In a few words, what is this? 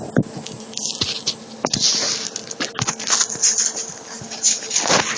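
puppy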